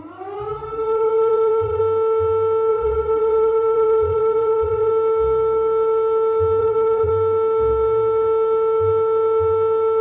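Alarm siren winding up in pitch over about a second and a half, then holding one steady, loud tone until it cuts off suddenly near the end.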